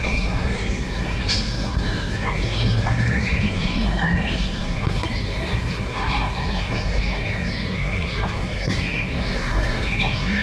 Piazza della Pace, Sassoleone BO, Italy - Sassoleone backyard ambience
Backyard ambience in a rainy day, recorded with a Sony PCM-M10
24 April 2019, 16:00